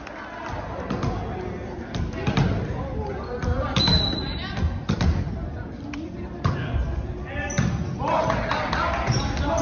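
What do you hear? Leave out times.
A volleyball bounced several times on a hardwood gym floor by the server before the serve, each bounce a sharp thud echoing in the hall.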